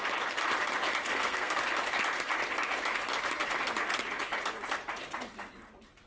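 Audience applauding, with separate claps standing out. It fades and dies away about five and a half seconds in.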